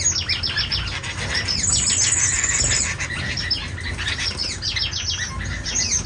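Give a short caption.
Caged finches chirping and calling again and again, with wings fluttering as birds flit between perches.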